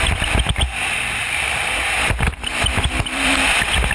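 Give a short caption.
Dirt bike engine revving up and falling back again and again while riding a motocross track, under heavy wind buffeting on a helmet-mounted microphone.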